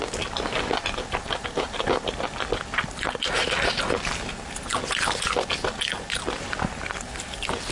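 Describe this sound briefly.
Eating spicy chicken feet: biting and chewing with frequent irregular crunches, sharp clicks and wet crackles.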